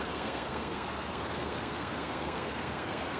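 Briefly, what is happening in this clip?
Small waves breaking and washing over the sandy shallows: a steady rush of surf that swells and eases.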